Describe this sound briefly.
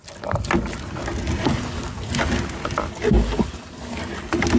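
Gill net being hauled and handled in a small boat: scattered knocks and rustles against the hull over a low rumble of water and boat.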